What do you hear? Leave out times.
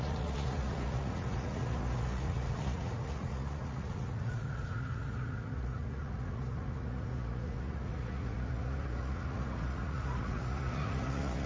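2016 Ford Focus RS's turbocharged 2.3-litre four-cylinder engine heard from inside the cabin, running under hard throttle on a track lap.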